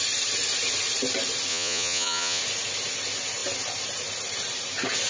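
Onion and red chilli masala sizzling in oil in a large aluminium pot as ground coconut masala paste is ladled in. A steel ladle clinks against the pot a few times: once with a short ring near the middle, and several times near the end.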